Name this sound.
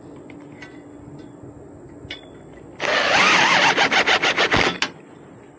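power drill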